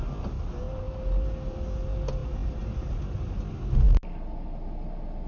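Road and engine rumble heard inside a moving car through a dashcam's microphone. About three and a half seconds in there is a loud, deep thump that cuts off abruptly, followed by a steadier, quieter car-interior rumble.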